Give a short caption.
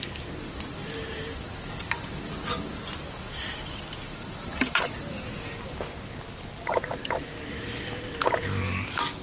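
Steel ladle clinking against the rim of an iron kadai while chicken curry is scooped and served onto rice.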